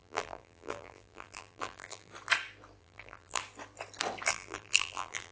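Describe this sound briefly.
Close-miked eating sounds of a man eating chicken curry and rice by hand: chewing and biting in an irregular run of short clicks, over a faint steady hum.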